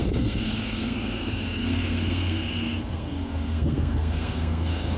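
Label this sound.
spray can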